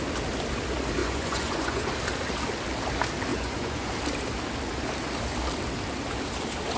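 Steady rush of water from a small waterfall.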